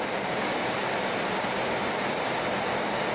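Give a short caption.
Steady rushing cabin noise inside an MD-83 airliner climbing after take-off.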